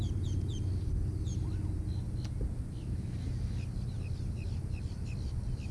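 Low wind rumble on the microphone under a bird's repeated short, high, falling chirps, a few a second, with one sharp click about two and a half seconds in.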